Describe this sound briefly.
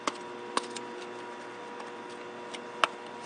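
Shovel digging into the ground.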